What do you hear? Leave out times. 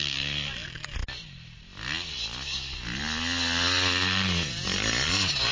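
Motocross bike engines revving up and easing off as riders pass through corners, the engine note rising and falling several times.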